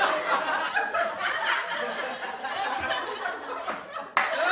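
People talking and laughing, with an abrupt cut to louder talk near the end.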